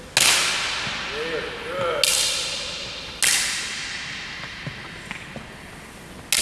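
A child's plastic hockey stick smacking balloons and the floor: four sharp cracks, the first the loudest, each trailing a long echo off the hard walls and floor of a gymnasium.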